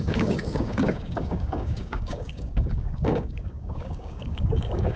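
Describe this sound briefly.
Wind on the microphone and water slapping against a small boat's hull, a steady low rumble broken by scattered knocks and splashes.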